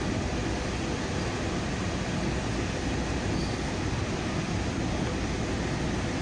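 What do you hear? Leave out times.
Steady rumble of a commuter train coach running at speed, heard from inside the car: wheels rolling on the rails, with no breaks or rail-joint clicks standing out.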